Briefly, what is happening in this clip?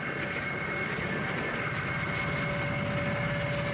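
Freight trains passing: wagons roll by with wheel clatter and a locomotive horn sounds in long steady tones.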